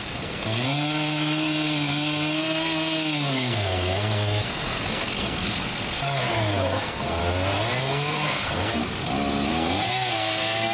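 Two-stroke chainsaw cutting through the trunk of a fallen tree, the engine revving up and holding under load, dropping back toward idle and revving again several times.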